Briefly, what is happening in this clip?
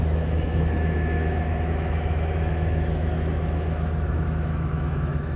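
Diesel engines of road rollers, a steel-drum roller and a Sakai pneumatic-tyre roller, running steadily as they compact fresh asphalt: a continuous low drone.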